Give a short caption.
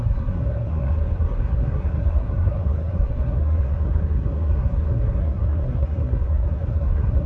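Volvo semi-truck on the road: a steady, unbroken drone of engine and tyre noise, heavy in the low end, with a constant mid-pitched whine over it.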